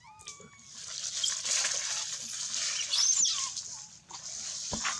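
Baby macaque calling: a few short, thin squeaks, then a high, noisy, screeching scream lasting about three seconds that peaks with a wavering shriek near its end. A short knock follows near the end.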